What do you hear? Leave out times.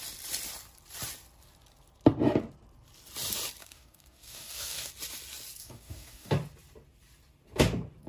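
Plastic packaging crinkling and rustling as groceries are handled and unpacked, with several sharp thunks of jars and packs being set down on a table.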